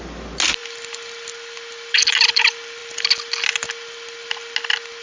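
Hands handling small power-supply parts and a screwdriver: scattered clicks and short bursts of rattling and scraping, with one sharp click under half a second in. A faint steady tone starts about half a second in.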